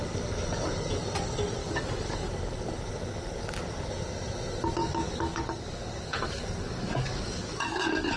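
Spoon knocking and scraping against a cooking pot as the soup is stirred, in short ringing clinks bunched about five seconds in and again near the end, over a steady hiss.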